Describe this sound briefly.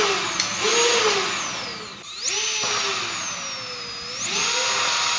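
Homemade vacuum cleaner's electric motor and fan whining with a rush of air, its speed set by a hand-pulled throttle cable turning a servo tester.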